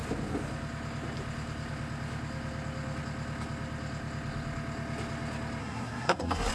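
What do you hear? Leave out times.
Diesel engines of heavy equipment, a JCB 270T compact track loader and a backhoe, running steadily.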